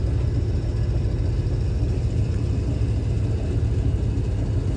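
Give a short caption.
Steady low rumble and hum of the train's idling machinery and air conditioning, heard inside a passenger coach while the train stands still.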